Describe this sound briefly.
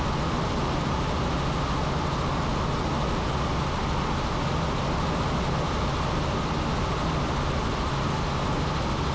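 Helicopter in flight: a loud, steady drone of rotor and engine with a constant low hum, unchanging throughout.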